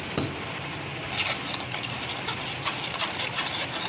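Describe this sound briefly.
A spoon stirring and scraping raw-mango pulp in a metal mesh strainer as the added water drains through, with light scraping ticks over a steady low hum.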